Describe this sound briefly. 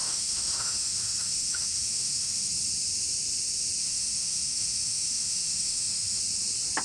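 A steady high-pitched insect chorus.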